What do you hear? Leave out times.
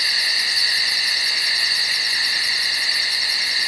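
Night insect chorus.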